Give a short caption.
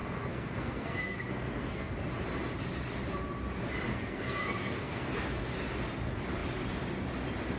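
New York City subway train running through a tunnel: a steady loud rumble and rattle of steel wheels on the rails.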